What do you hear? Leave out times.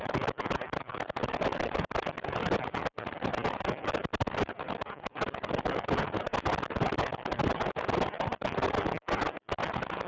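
Loud rushing wind and motorcycle engine and road noise heard from a bike-mounted camera while riding at speed, the sound cutting out briefly many times.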